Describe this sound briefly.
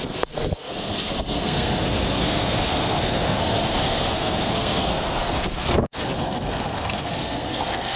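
Ocean surf with wind rushing on the microphone.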